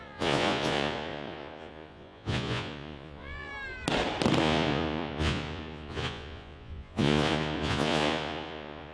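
Fireworks display: about six loud bangs come one to three seconds apart, each echoing away. Whistling rockets give gliding whistles near the start and again about three and a half seconds in.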